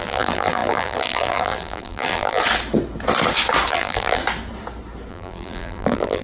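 Plastic toy packaging being handled as a doll is unboxed: rapid clicks and crackles for about four seconds, a quieter moment, then a few more clicks near the end.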